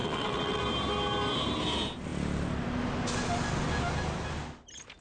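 Heavy road traffic with car horns honking over the rumble for about the first two seconds, then the traffic rumble alone, which cuts off suddenly near the end.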